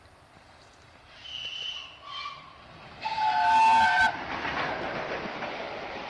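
Steam locomotive 60163 Tornado sounding its whistle as it comes through: two shorter notes, then a loud blast of several pitches together, about a second long, roughly three seconds in. The blast gives way to the loud rush of the engine and coaches passing close by at speed, which fades slowly.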